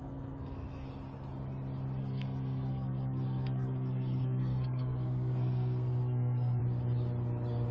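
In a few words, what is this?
vehicle engine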